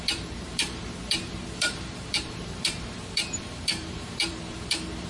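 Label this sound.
clock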